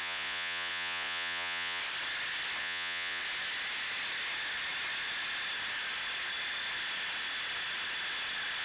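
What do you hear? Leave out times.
Steady hiss with a faint, constant high-pitched whine underneath, unchanged throughout, picked up by the camera riding on an electric RC drift car.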